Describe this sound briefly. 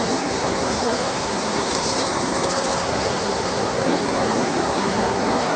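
Steady outdoor background noise with a few faint, short high chirps scattered through it.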